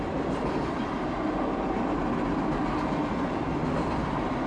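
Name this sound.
freight train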